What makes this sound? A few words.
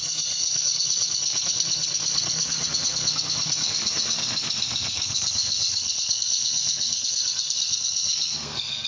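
shrike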